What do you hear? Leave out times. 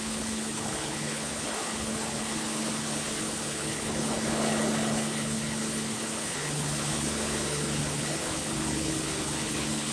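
Car wash machinery running steadily: a loud, even rushing hiss with a low hum underneath, the sound of a car wash bay in use with its pressure washer and vacuum going.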